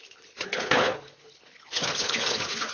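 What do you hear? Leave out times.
Tap water running into a metal basin.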